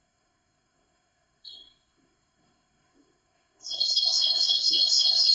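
Young goldfinch × canary mule (mulet chardonneret) singing: one short high note, then a loud, fast run of repeated trilled notes that starts about two-thirds of the way through.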